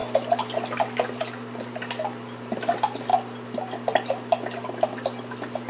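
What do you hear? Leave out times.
Hydrogen peroxide glugging out of an upturned plastic bottle into a glass measuring pitcher.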